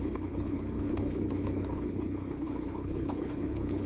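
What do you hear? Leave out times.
Bajaj Pulsar 150's single-cylinder engine running steadily as the motorcycle climbs a rough gravel track, with scattered light clicks and rattles.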